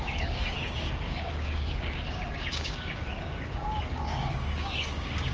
鐵漢堡, Lieyu Township - Abandoned military sites
Birds singing, Traffic Sound, Abandoned military sites
Zoom H2n MS+XY
金門縣 (Kinmen), 福建省, Mainland - Taiwan Border, 4 November 2014, 08:34